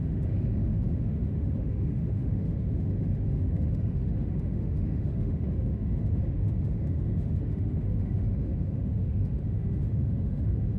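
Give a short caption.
Cabin noise of a Boeing 737-800 taxiing: the CFM56 engines run at low taxi thrust with a steady, even rumble, heard from inside the cabin.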